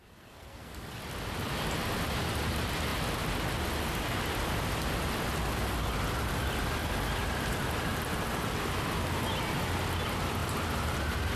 Shove Memorial Chapel, Colorado College, N Nevada Ave, Colorado Springs, CO, USA - Shove Chapel on a rainy afternoon
Recorded in front of Shove Memorial Chapel's main (Western) entrance, facing West, using a Zoom H2 recorder.
Rain, cars, emergency vehicle sirens, and bell chiming are all part of the soundscape.
20 April 2018